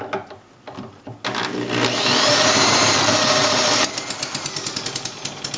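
A cordless drill spins the model overhead-cam engine over to start it, giving a steady whine for about two and a half seconds. About four seconds in the drill stops and the engine catches. It then runs unloaded at a fast idle with a rapid, even exhaust beat.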